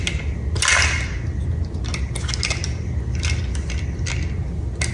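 Small clicks and scrapes of wire connectors being worked off a fuel pump's electrical terminals by hand, with one louder scrape about a second in.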